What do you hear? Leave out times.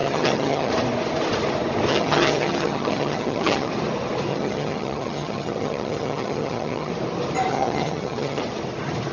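Cabin noise of a Scania K320IA articulated bus on the move.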